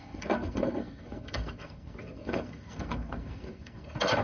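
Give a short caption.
Wiring bundles and a plastic zip tie being handled inside an espresso machine: irregular rustling and small plastic clicks.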